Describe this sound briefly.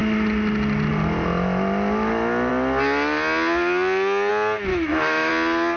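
Motorcycle engine under way: its steady note eases off.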